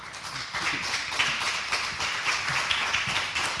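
Audience applause, a dense patter of claps that builds over the first second and then holds steady.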